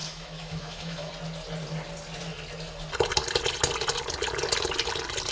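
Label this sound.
water tap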